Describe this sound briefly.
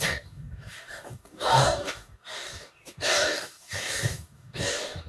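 A man breathing hard after exercise.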